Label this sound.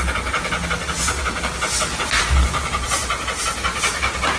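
dog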